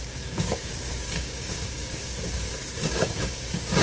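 A few irregular knocks of a knife cutting vegetables on a wooden cutting board, the loudest near the end, over a faint steady hiss.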